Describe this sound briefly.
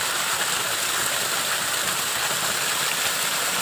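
Small waterfall, thin streams of water splashing steadily down a rock face, a constant hiss of falling water.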